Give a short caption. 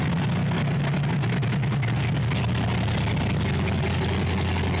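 Carbureted Chevrolet V8 in a Chevy S10 idling loud and steady through open headers, with no mufflers fitted.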